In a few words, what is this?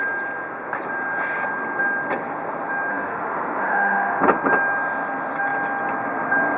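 trunk lid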